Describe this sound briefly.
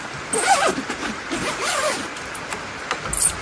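Zipper on a rooftop tent's fabric being drawn.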